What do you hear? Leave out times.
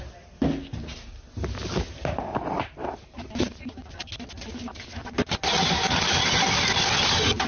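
A cordless drill spins a drum auger's cable in a shower drain.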